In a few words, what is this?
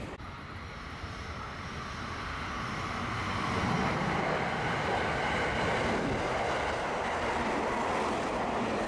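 train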